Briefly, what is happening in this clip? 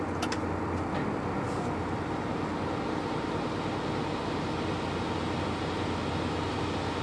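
Tractor engine running steadily, heard through the cab.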